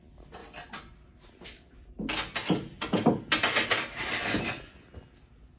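Tuning hammer turning the tuning pin of a Steinway L grand piano to pull a newly installed bass string up to tension. There are a few light ticks, then a series of louder bursts of creaking and scraping from the wire and pin, with the piano's strings ringing, between about two and five seconds in.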